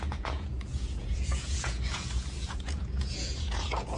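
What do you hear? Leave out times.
Pages of a picture book being turned and handled: faint, irregular paper rustling and soft clicks over a low steady hum.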